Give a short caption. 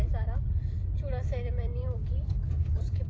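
Steady low rumble of road and engine noise inside a moving car's cabin, with voices talking over it.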